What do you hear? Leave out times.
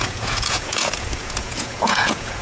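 Freshwater mussel being handled and cut open: irregular sharp clicks and taps of shell and tool, with short wet scraping strokes.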